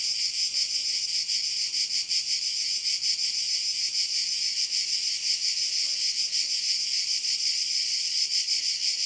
Soundscapes > Nature
Cicadas on a Hot Afternoon in the Gorge
A soundscape of cicadas on a hot afternoon in Les Gorges de la Nesque, Provence, France. Recorded using a pair of Primo EM258s attached to the sides of my backpack (acting as a baffle). Various other flying insects buzz close to the microphones from time to time. File will loop smoothly.
summer, insects